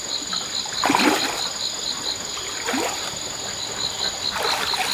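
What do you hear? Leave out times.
Water trickling in a stream.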